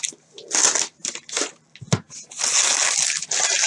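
Crinkling of a plastic trading-card pack wrapper being handled: a few short rustles, then a longer continuous crinkle starting about two and a half seconds in.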